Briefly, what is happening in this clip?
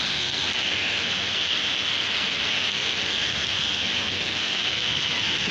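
Heavy rain pouring onto a flooded paved surface, a steady hiss of drops splashing into standing water.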